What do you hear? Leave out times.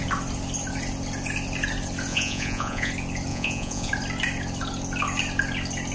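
Aquarium air bubbler: a stream of air bubbles rising through the tank water, a constant irregular patter of small blips and gurgles. A steady low hum sits underneath.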